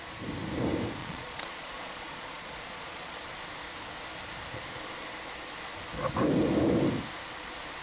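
Steady hiss of a communications line, broken twice by short muffled puffs of noise on a microphone: one about half a second in and a louder one near the end.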